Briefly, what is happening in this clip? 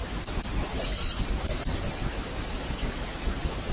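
Computer mouse clicks: a few faint, sharp clicks scattered over quiet room tone, some coming in quick pairs.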